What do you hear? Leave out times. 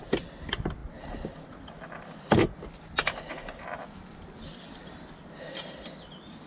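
Irregular metallic clicks and knocks of hand tools and parts being worked on an outboard motor's powerhead casing.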